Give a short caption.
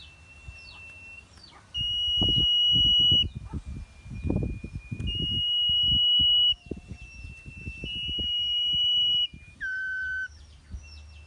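Caged songbird singing a repeated phrase.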